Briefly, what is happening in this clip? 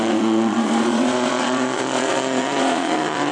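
A 519-cubic-inch V12 built from two LS1 V8 blocks, fed by individual throttle bodies, making a full-throttle pull on a hub dyno.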